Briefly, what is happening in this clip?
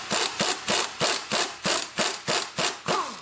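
Impact wrench hammering on the forcing screw of a three-jaw bearing puller.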